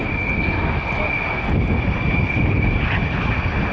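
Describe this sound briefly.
Jet engines of Red Arrows BAE Hawk jets flying a display, heard from a distance as an uneven low rumble that swells and fades. A steady high whine runs throughout.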